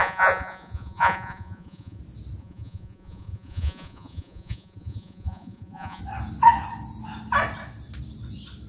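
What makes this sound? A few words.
animal calls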